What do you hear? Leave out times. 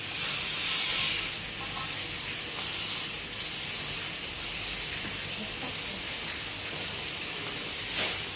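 Split whole chicken sizzling in a non-stick frying pan on a gas burner.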